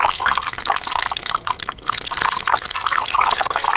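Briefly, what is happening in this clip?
Liquid pouring and splattering onto a floor, a steady dense trickling patter.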